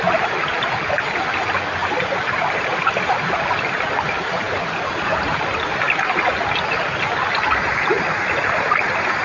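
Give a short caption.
Shallow rocky stream and a small waterfall: water rushing steadily over stones, full of small splashes and gurgles.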